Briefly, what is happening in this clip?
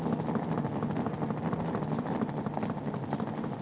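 Airport terminal background noise fading in: a steady low hum with many scattered short clicks and knocks.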